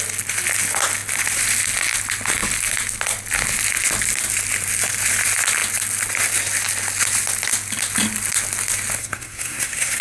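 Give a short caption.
Plastic packaging crinkling and crackling as it is handled: a plastic mailer bag opened and bubble wrap pulled off a boxed perfume bottle, with irregular sharp crackles throughout.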